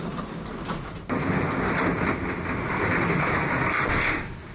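Overhead garage door rolling along its track, a steady rattling rumble that starts about a second in and ends in a thump about four seconds in.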